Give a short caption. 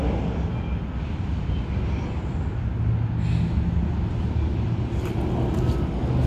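Steady low mechanical drone and rumble outdoors.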